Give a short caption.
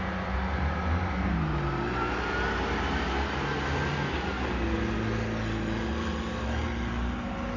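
Engines of a Lada Niva and UAZ off-roaders revving as they drive through snow and mud, the engine note rising and falling again and again.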